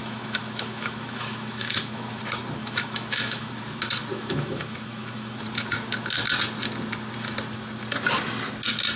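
Small metal aluminium-extrusion nuts being turned by hand onto M5 screw ends in a 3D-printed plastic base: scattered light clicks and scrapes of metal and plastic, a few at a time.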